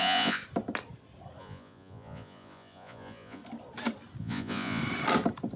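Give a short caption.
Hitachi cordless impact driver driving screws into wood in three short bursts of steady whine, the last the longest.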